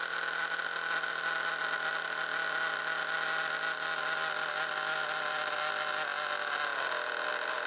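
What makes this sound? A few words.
nitro engine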